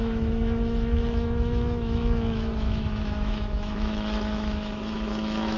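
Radio-controlled model airplane flying overhead, its small engine and propeller giving a steady buzzing drone. The note shifts about halfway through as the throttle or distance changes.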